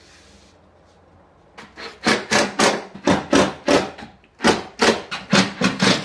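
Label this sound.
wood scraping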